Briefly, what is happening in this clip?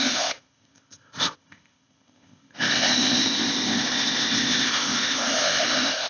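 Electric drill boring a pilot hole into a finished beech handrail, in two runs.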